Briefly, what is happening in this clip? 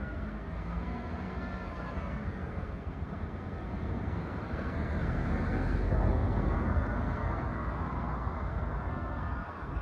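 Class 66 diesel locomotive's two-stroke V12 engine working as it approaches with a freight train.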